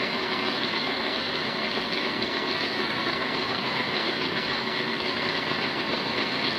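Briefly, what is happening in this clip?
Small home cotton candy machine running, its electric motor spinning the heated sugar head with a steady hum.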